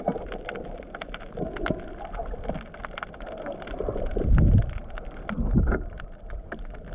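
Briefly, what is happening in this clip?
Muffled underwater sound of a freediver spearfishing, picked up by a camera underwater: water gurgling and sloshing with scattered knocks.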